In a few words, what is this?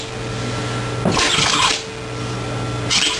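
dog scratching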